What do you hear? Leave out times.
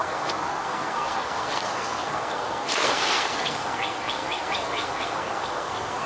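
Birds chirping over a steady outdoor hiss.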